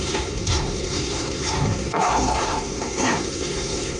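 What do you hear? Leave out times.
A wooden spatula stirring sliced onions, garlic, ginger and green chillies in a pan with coconut oil, over a steady sizzle.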